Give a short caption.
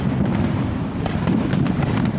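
Aerial fireworks display: shells bursting in rapid succession, a dense run of sharp cracks and pops over a continuous low rumble, with crackling stars.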